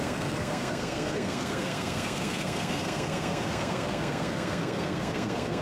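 Steady din of a crowded exhibition hall, many people talking at once, blurring into a continuous murmur.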